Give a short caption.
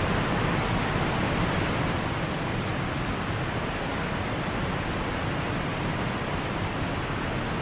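Floodwater rushing: a river in spate pouring through a dam's open spillway gates and surging over rapids and standing waves, a loud, steady rush of white water.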